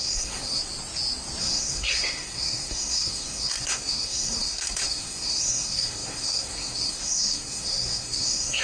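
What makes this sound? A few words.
insect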